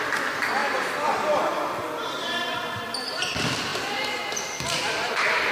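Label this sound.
volleyball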